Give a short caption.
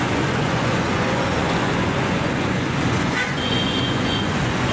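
Steady roar of a dense traffic jam: many idling and creeping cars, motorcycles and auto-rickshaws, with vehicle horns tooting briefly several times throughout.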